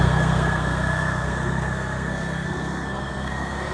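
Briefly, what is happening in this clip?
A motor engine running close by, its low hum fading steadily as it moves away, with a thin steady high whine over it.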